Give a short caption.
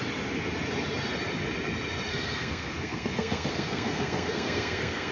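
Intermodal freight train's loaded pocket wagons, carrying containers and semi-trailers, rolling past at speed: a loud, steady rumble and rattle of wheels on the rails that carries on without a break.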